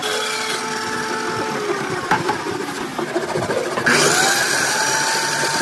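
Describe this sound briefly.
A run of woodworking tool sounds in separate bursts on wood, with motors running and cutting noise.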